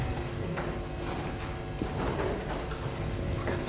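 Lecture-room background through a clip-on microphone: a steady hum with a few light rustles and knocks from footsteps and paper handling.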